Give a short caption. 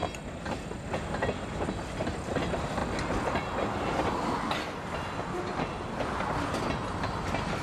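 Freight train tank cars and covered hopper cars rolling past at close range. A steady wheel-on-rail rumble runs throughout, with repeated clicks as the wheels cross the rail joints.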